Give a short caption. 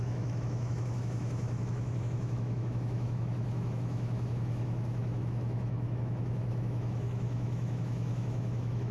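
A ship's engine running: a steady low drone that does not change, with a faint hiss of wind and water over it for the first part.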